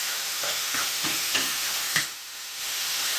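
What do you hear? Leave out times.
Minced meat sizzling as it browns in oil in a hot frying pan.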